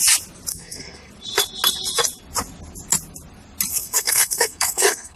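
Small metal-bladed hand tool scraping and digging into gritty potting soil, loosening the topsoil around a potted petunia: a run of irregular scratchy strokes and clicks.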